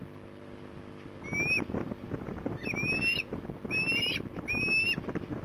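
Juvenile ospreys calling: four short, high whistled calls, each rising slightly. The first comes about a second in, and the other three follow close together.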